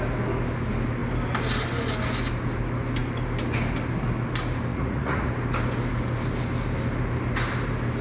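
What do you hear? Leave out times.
Metalwork on steel tail-hinge brackets during welding: scattered clinks and knocks of metal over a steady low hum.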